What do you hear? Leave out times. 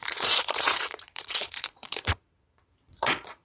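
A thin clear plastic mold crinkling and crackling as it is handled and pressed with fingers.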